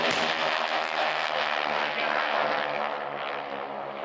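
Formation of North American AT-6 Texans with Pratt & Whitney R-1340 radial engines and propellers, a steady drone passing low overhead. Near the end a loud blast from a pyrotechnic wall of fire breaks in.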